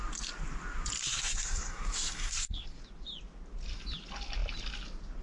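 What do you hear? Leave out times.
Dried beans being rubbed and rinsed with water in a steel bowl, crunching and splashing in bouts.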